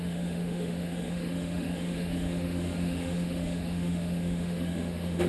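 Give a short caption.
Window air conditioner running with a steady low hum.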